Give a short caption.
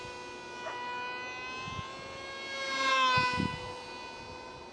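Whine of the small electric motor and propeller of an ultra-micro RC flying wing in flight. Its pitch rises and falls with the throttle.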